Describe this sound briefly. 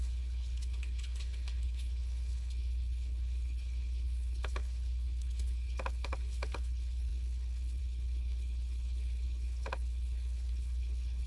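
Typing on a computer keyboard: scattered keystrokes in short irregular runs, over a steady low electrical hum.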